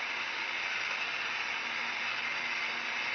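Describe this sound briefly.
Steady cab interior noise of a Holmer Terra Variant 600 self-propelled slurry applicator on the move: an even, hissy drone from its engine and drive with a low hum underneath. A few light clicks stand out.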